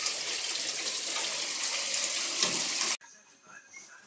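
Heavy rain pouring down, a steady hiss that cuts off suddenly about three seconds in, leaving quiet room tone.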